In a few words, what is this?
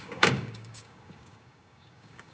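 door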